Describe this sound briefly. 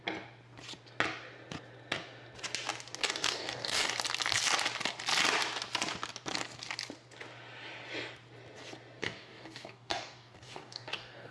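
Foil trading-card pack wrappers crinkling and tearing as packs are opened.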